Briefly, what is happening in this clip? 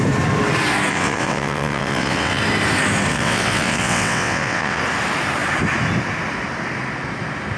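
Road traffic on a busy road: cars and motorbikes passing one after another, each one swelling and fading, over a steady traffic hum.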